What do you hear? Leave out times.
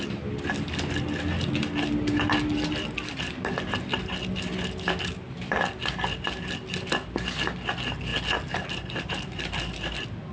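Stone pestle (ulekan) grinding spice paste on a flat volcanic-stone mortar (cobek): a gritty scraping broken by irregular sharp knocks of stone on stone.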